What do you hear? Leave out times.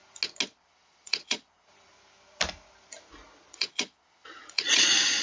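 Computer mouse and keyboard clicks.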